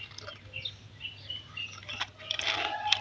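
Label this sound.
toy car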